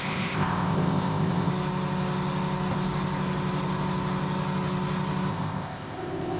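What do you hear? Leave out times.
1953 Detroit Diesel 3-71 two-stroke three-cylinder diesel running steadily, driving the sawmill.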